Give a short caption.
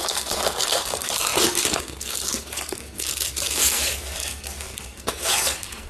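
Clear plastic sleeve on a rolled diamond painting canvas crinkling and rustling as it is handled and pulled off the roll.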